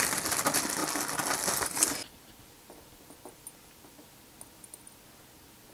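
A clear plastic bag of spare diecast parts crinkling as it is handled and rummaged through, with many small clicks, for about two seconds. It then cuts off suddenly to near silence with a few faint ticks.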